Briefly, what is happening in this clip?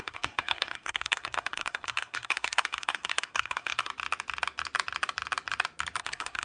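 Mechanical keyboard being typed on: an MK870 tenkeyless board with hand-lubed Akko Jelly Blue tactile switches, PE foam and Akko PBT keycaps.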